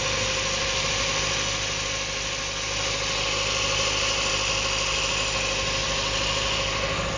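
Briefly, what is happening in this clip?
Toyota 4E-FE inline-four engine idling steadily just after a timing belt job, running with the timing belt cover off so that the new belt, tensioner pulley and water pump pulley turn in the open. A steady whine sits over the running.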